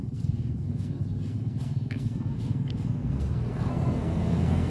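Low, steady outdoor rumble that swells a little after about three and a half seconds, with two faint short high chirps in the middle.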